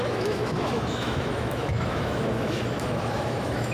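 Table tennis ball knocking a few times off bats and table, with the loudest knock about two seconds in, over the indistinct murmur of spectators in a large hall.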